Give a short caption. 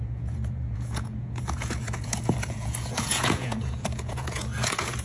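A small paperboard box being worked open by hand: irregular scrapes, rustles and sharp taps of cardboard.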